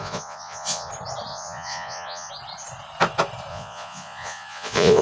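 Sharp clicks and knocks of a screwdriver and door-knob hardware being worked on a PVC door, with a louder clatter of knocks about four and a half seconds in. A bird chirps repeatedly in the background during the first half.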